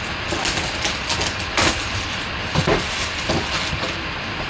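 Cardboard trading-card box being handled and opened by hand: light scattered taps and rustles of card stock, with one sharper knock about three seconds in.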